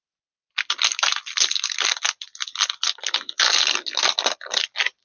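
Plastic snack wrapper of a pack of coconut crackers being crinkled and torn open: a dense, irregular run of crackling that starts about half a second in.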